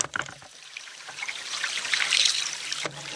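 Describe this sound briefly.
Canoe paddle strokes in calm river water.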